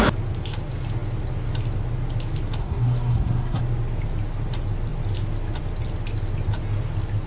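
Darkroom ambience: irregular water drips over a steady low hum. Under half a second in, a louder, noisier background cuts off abruptly.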